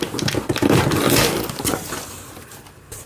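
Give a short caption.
Cardboard shipping box being opened by hand: packing tape tearing and the cardboard flaps scraping and rustling.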